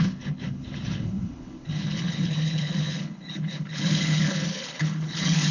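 Cordless power driver turning the clutch tool's bolt in the centre of a Can-Am Maverick X3's CVT clutch during a belt change. A few sharp loud hits near the start are followed by three short runs of steady whirring.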